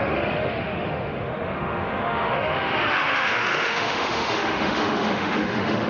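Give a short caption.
Jet engine noise from a formation of Frecce Tricolori Aermacchi MB-339 jet trainers flying overhead during an aerobatic display.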